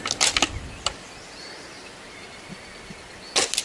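Spring airsoft bolt-action sniper rifle: a quick run of sharp clicks and snaps in the first second, then a sharp shot about three and a half seconds in, with a second snap right after it.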